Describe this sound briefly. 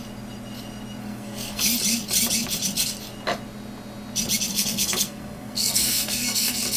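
Small hobby RC servos in a pan-and-tilt neck mechanism whirring in short, high buzzing bursts as the puppet head pans, tilts and cocks.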